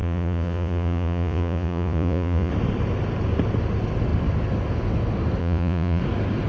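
Steady wind rumble on the microphone over outdoor ambience, with a faint steady high tone running through it.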